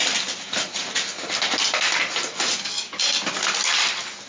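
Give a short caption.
Plastic toy kitchen pieces (small pans, plates, spoons) clattering and clicking as they are picked up, moved and set down on a tabletop, in quick irregular knocks that come in clusters.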